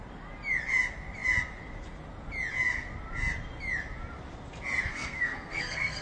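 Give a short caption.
Sulphur-crested cockatoos and pied butcherbirds squabbling in the trees.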